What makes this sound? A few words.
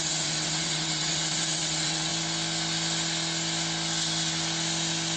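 concrete saw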